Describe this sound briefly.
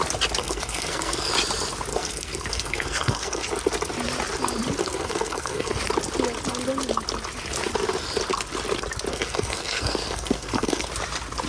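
Water pouring and splashing onto stone paving at a spout that serves for ritual bathing, with many small clicks and splashes throughout.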